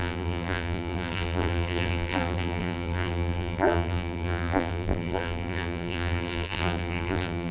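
Eleven-day-old Great Bernese puppies giving a few brief squeaks and whimpers, the loudest about three and a half seconds in and falling in pitch, over a low steady hum.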